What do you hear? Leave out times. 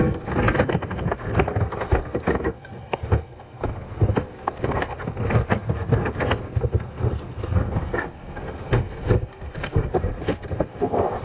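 Underwater sound through a submerged camera's housing: a steady low rumble of moving water with constant crackling and clicking.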